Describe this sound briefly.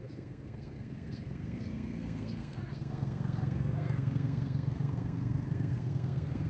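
A motor vehicle engine passing by.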